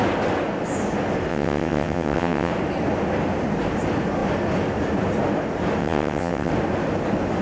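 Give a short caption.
R68 subway train running over a steel bridge, heard from inside the front car: a loud, steady rumble of wheels on rails, with scattered clicks from the track.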